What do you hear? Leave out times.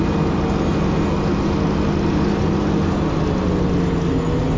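Tractor engine running close by.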